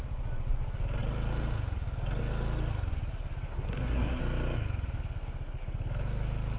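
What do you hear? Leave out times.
Honda ADV160 scooter's single-cylinder engine running while ridden slowly.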